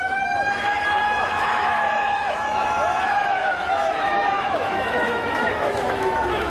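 Brass band and massed voices of a university cheering section holding one long note that sags slightly in pitch, with shorter shouted calls dipping in and out around it.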